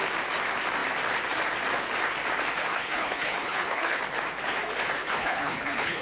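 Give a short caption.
Audience applauding steadily.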